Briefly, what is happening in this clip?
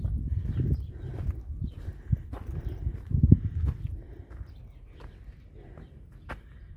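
Footsteps crunching along a dusty dirt and stone path.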